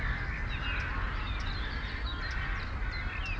Kronshagen, Deutschland - Sunday late afternoon
Spring, Sunday, late afternoon in an urban residential district. Birds, traffic, a plane, some people and children. Binaural recording, Soundman OKM II Klassik microphone with A3-XLR adapter and windshield, Zoom F4 recorder.